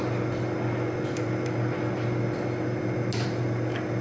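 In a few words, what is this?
lock pick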